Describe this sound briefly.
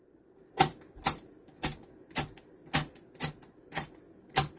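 Full-keyboard mechanical calculator.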